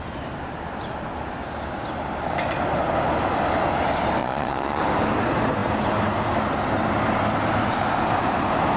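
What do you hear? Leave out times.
Road traffic on a wide city street.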